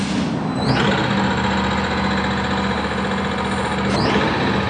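CNC machine running with a stainless steel bottle clamped in it, trimming the bottle to a set height: a steady machine hum and whir, with a rising whine about a second in and again about four seconds in.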